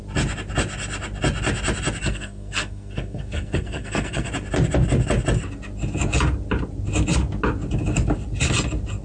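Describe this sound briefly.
A hand chisel paring shavings off a wooden broom handle, with irregular scraping strokes and sharp clicks of the blade on the wood.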